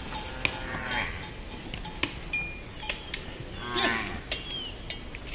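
Livestock calling twice, about half a second in and again about three and a half seconds in, over the clinking of animal bells.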